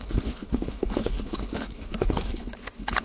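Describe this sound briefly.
Knobby rear tyre of a Motobecane Fantom Cross cyclocross bike rolling over loose gravel and dirt.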